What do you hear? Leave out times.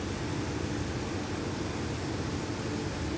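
Steady, loud drone of idling diesel railway engines alongside the standing passenger train, with a low hum running through it.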